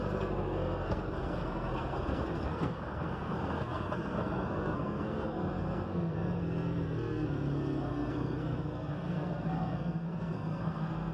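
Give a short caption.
Steady engine drone, a low hum whose pitch drifts slightly up and down.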